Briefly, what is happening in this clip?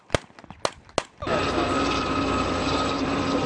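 FAMAS assault rifles firing blank cartridges.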